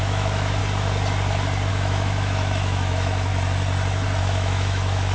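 Ford 6640 turbo-diesel tractor engine running steadily under load while ploughing, a constant low drone with no change in speed.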